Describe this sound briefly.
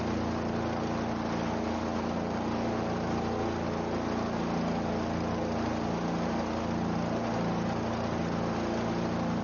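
Airboat's engine and air propeller running loud and steady.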